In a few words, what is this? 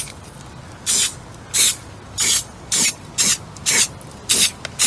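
spray can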